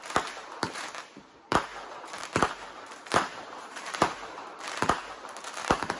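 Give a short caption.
Consumer aerial fireworks going off shot after shot.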